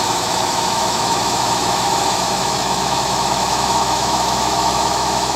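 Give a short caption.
Massey Ferguson 260 tractor's diesel engine running steadily under load, driving a thresher, together with the thresher's spinning drum and fan. A steady high-pitched hum sits over the engine noise, unchanging throughout.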